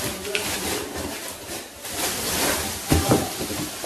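Cardboard box being handled and its end flaps pulled open: scraping and rustling of cardboard, with a single knock a little after three seconds in.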